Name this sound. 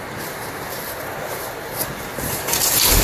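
bird wings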